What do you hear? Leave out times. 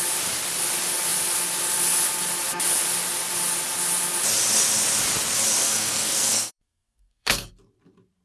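Sandblaster blasting abrasive onto a small metal plate inside a blast cabinet to strip old glue and paper.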